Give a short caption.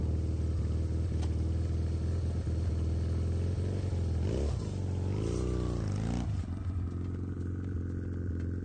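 Chinese 250cc ATV's single-cylinder engine running.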